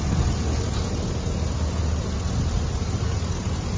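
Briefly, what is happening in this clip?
Pickup truck engine idling steadily at normal idle, heard from close to the open engine bay.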